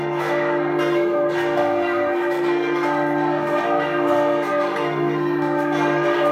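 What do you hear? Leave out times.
A full peal of large church bells swinging together, heard close up from inside the belfry. Their strikes overlap into a loud, continuous ringing with many pitches sounding at once.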